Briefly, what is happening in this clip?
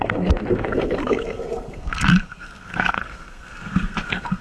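Underwater sound of water gurgling and churning around a submerged camera.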